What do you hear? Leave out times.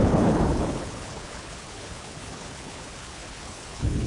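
Heavy rain pouring steadily, broken by cracking thunder.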